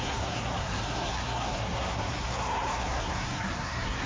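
Steady wind buffeting the microphone, a low rumble under an even outdoor hiss.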